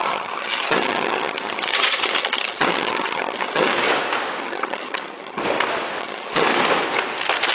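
Aerial fireworks bursting overhead: a string of about eight sharp bangs at uneven intervals, with crackling between them.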